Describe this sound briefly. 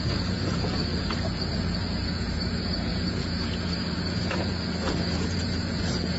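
A steady outdoor chorus of chirring insects, with a few faint clicks and taps of hands working among the ATV's engine parts.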